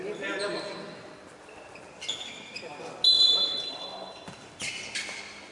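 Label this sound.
referee whistle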